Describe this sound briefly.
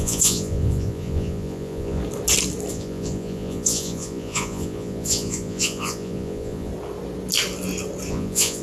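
Close-up eating sounds.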